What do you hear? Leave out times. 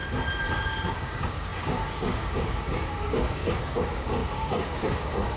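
Steam tank locomotive No. 6 Renshaw working a goods train towards the listener.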